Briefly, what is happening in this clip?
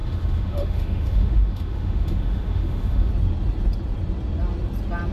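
Steady low rumble of a car's engine and tyres heard inside the cabin while driving.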